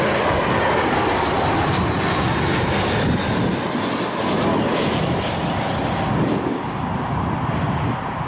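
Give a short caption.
Airbus A320 jet engines passing close overhead on short final. The sound is loud.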